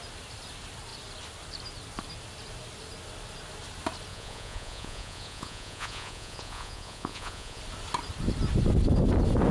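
Tennis rally: faint, sharp pops of racket strikes and ball bounces, one every second or two. About eight seconds in, loud wind rumbling on the microphone sets in and drowns them.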